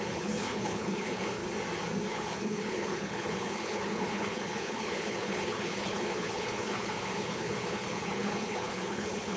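Handheld butane gas torch burning with a steady hiss as it heats a small traditional popcorn machine.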